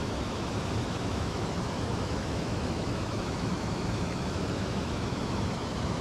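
Small stream waterfall pouring into a plunge pool: a steady rush of falling water.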